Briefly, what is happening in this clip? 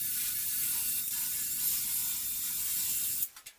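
Workshop tool noise.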